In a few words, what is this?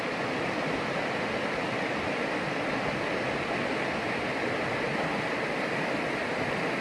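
river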